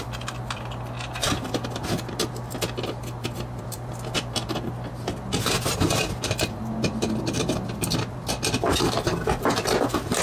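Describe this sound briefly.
Clicks, scrapes and light metallic taps of a pressed-steel Mini Tonka stake truck being taken apart by hand with pliers, coming in irregular clusters over a steady low hum.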